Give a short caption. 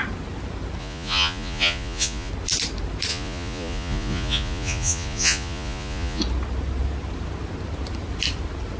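Small LEGO plastic pieces clicking as they are snapped together and handled, in scattered sharp clicks with gaps between them.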